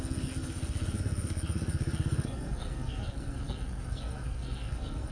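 A small motorbike engine putters with a fast low pulse, growing louder, then breaks off abruptly about two and a half seconds in. After that, birds chirp over and over in short falling chirps above a low steady rumble.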